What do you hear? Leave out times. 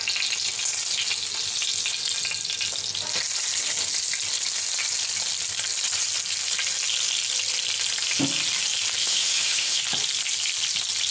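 Pack rat frying in hot grease in a cast-iron skillet, sizzling and popping; the cook says it is nearly done sizzling, which he takes as the sign that the water is cooked out and the meat is done through.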